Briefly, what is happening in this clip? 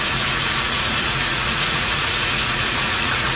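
Garlic frying in olive oil in a pan, giving a steady, even sizzle.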